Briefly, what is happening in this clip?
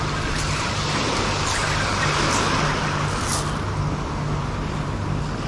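Small waves washing in over a shingle beach.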